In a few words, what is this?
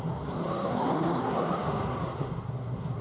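waves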